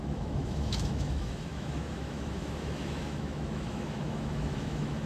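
Engine and road noise heard from inside the cabin of a moving vehicle: a steady low hum and rumble, with a brief sharp click about half a second in and another near the end.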